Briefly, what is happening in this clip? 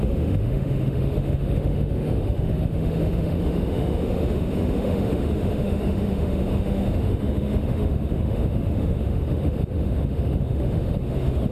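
Car engine pulling hard at speed, its note climbing under acceleration a few times, over steady wind and road noise.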